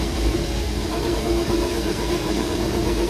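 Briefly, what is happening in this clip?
Ender-3 V3 KE 3D printer running a print: a steady fan hiss under a motor hum whose tones swell and fade as the print head moves.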